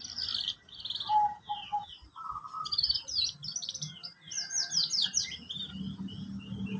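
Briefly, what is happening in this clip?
Domestic canary singing in phrases of rapid high trills and lower, fast repeated rolling notes, broken by short pauses.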